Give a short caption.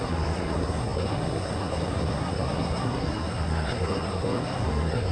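Night insects trilling steadily.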